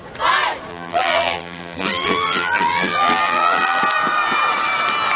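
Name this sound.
cheerleaders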